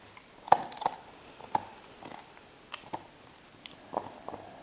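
Dog gnawing a bone: irregular crunches and clicks of teeth on bone, with short pauses between bites.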